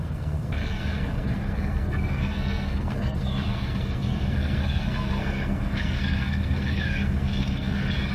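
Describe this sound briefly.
Steady low drone of a fishing boat's engine, with a constant pitched hum.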